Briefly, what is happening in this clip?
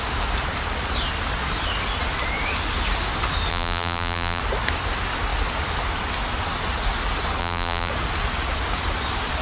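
Night chorus of insects in grass: a steady shrill hiss.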